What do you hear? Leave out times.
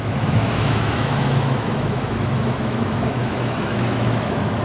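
Road traffic noise.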